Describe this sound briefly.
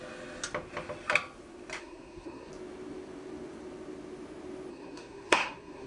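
Wood-burning kitchen stove.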